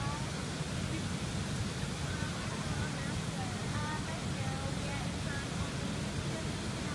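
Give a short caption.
Steady rushing of water pouring down a wide stepped cascade fountain, an even roar of falling water that never changes.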